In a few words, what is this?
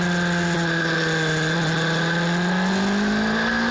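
motorcycle engine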